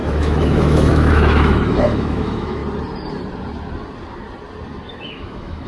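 A motor vehicle passing close by: its engine sound swells to a peak about a second in, then fades away.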